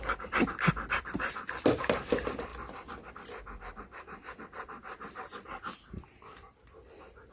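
Siberian husky panting rapidly close up, several quick breaths a second, dying away about five and a half seconds in.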